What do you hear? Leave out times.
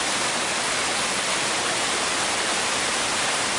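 Steady rush of a small stream running over rocks.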